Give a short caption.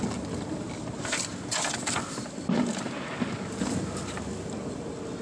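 Steady low rumble of a car's cabin while it rolls slowly across a parking lot.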